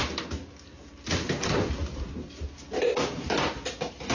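Refrigerator being rummaged and handled roughly: clunks and knocks of its doors and contents. There are about five sharp bangs spread through, with scraping and rustling between them.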